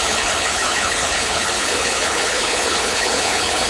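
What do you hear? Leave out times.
Handheld electric hair dryer running steadily, blowing air onto a baby monkey's wet fur.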